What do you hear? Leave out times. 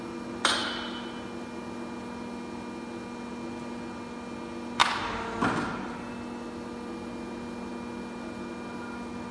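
A hand hammer striking the steel tooling of a pipe-bending machine.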